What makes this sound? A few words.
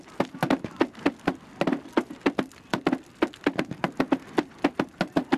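threshing flail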